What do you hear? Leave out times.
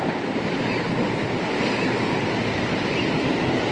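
Surf breaking and washing over rocks.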